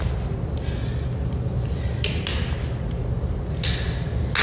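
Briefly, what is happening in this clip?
Light taps and clicks from a drinks bottle being handled and set down, and shoes on a hard floor.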